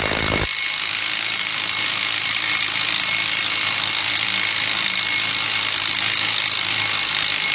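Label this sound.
impact wrench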